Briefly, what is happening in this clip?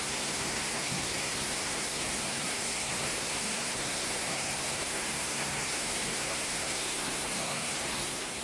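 White water of a forest waterfall rushing and cascading over boulders, a steady loud rush of water.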